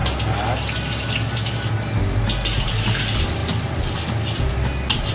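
Hot oil sizzling in a wok as a crispy battered egg fries and is lifted out with a wire mesh strainer, with a few sharp clicks.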